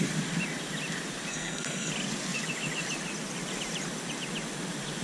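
A cast with a baitcasting rod and reel: a brief swish right at the start as the line goes out, then a single sharp click about one and a half seconds in, fitting the reel engaging for the retrieve. After that, quiet outdoor background with a series of faint, short, high chirps.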